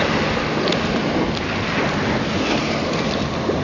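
Steady surf and wind noise on the microphone, with a few light clicks.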